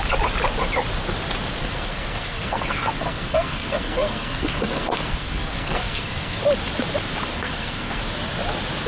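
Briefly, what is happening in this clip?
Domestic geese calling: many short honks and gabbling calls at irregular intervals, over a steady background hiss.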